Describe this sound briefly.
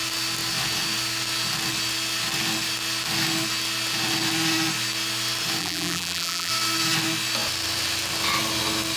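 Rotary sanding drum, driven through a shaft by a cordless drill, running steadily on the rusty steel blade of a Civil War bayonet, sanding off the rust.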